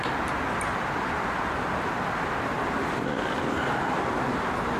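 Steady background noise, with a few faint clicks in the first second as a small screwdriver works a screw on a model hit-and-miss engine. A brief low hum, like a voice, a little past halfway.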